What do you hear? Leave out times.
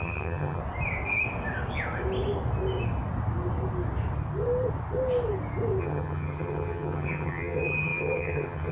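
A dove cooing, a repeated phrase of low hooting notes through most of the clip.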